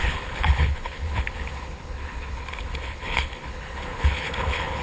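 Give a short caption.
Telemark skis hissing through soft powder snow, the hiss swelling and fading, with wind rumbling on the camera microphone and a few sharp clicks.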